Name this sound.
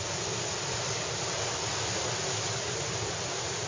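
wind and water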